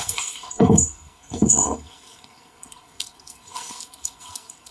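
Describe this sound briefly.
Handling of cat toys on a paper-covered floor.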